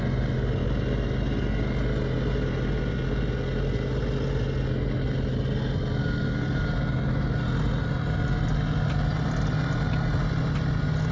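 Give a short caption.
Wacker Neuson RD12 ride-on tandem drum roller's diesel engine running steadily with a low hum as the roller travels over crushed recycled asphalt, compacting it.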